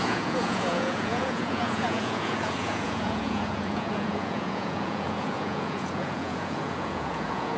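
Steady city street traffic noise with people talking nearby.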